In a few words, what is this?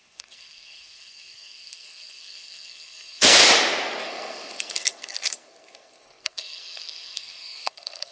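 rifle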